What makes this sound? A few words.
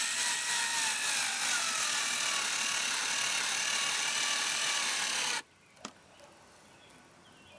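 cordless drill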